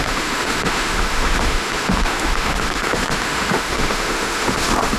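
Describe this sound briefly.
Steady rain falling.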